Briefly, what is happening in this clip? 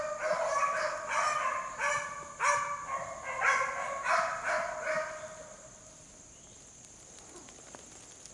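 A pack of beagles baying on a rabbit's trail, many overlapping rapid bawls and barks.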